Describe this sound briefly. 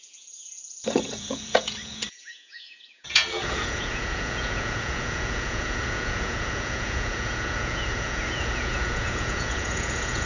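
Clicks and taps of small handmade model parts being handled.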